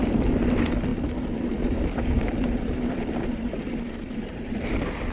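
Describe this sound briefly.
Mountain bike being ridden along a dirt trail: tyre and drivetrain noise with scattered rattles and clicks, and wind rumbling on the microphone.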